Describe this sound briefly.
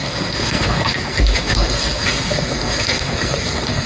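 Water boiling hard in a pot of duff dumplings, a steady bubbling with many small pops throughout.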